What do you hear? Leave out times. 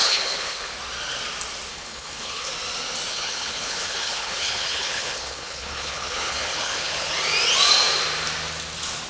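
L212 Pro RC truck's 2S brushless motor whining as it is driven, the pitch sweeping up sharply on bursts of throttle and falling away again. There are several such bursts.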